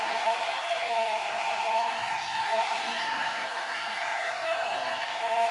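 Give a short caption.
WEN benchtop thickness planer running and planing a softwood board: a steady motor whine made of several stacked tones, dipping slightly in pitch under load a few times.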